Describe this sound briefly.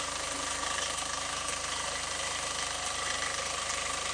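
Small engine of a walk-behind crop reaper running steadily while its cutter bar cuts through standing grain stalks.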